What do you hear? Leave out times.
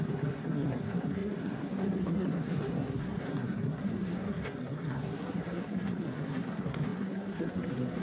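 Wind buffeting the microphone and water slapping against the hull of a small aluminum fishing boat: a steady rushing sound that gradually eases.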